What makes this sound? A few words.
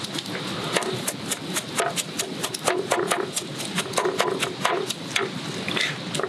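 cleaver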